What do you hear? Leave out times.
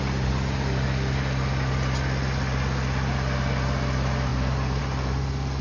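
Bulldozer's diesel engine running steadily while pushing fill.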